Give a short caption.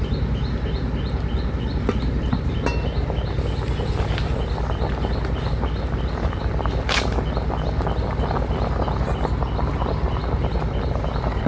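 Outdoor cooking over a wood fire.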